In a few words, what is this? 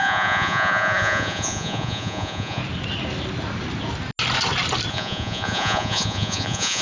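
rooster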